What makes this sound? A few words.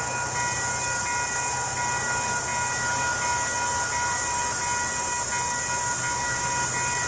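train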